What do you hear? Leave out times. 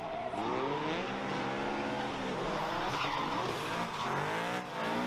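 Drifting cars, their engines revving up and down again and again as the spinning rear tyres squeal and skid.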